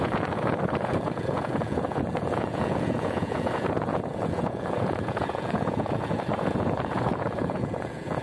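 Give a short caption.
Steady wind rush and engine and road noise of a moving motorcycle, heard from the pillion with wind buffeting the phone's microphone.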